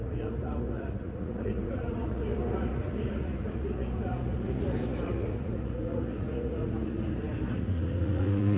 British Motorcycle Grand Prix ... moto three ... free practice two ... lavalier mics clipped to a sandwich box ...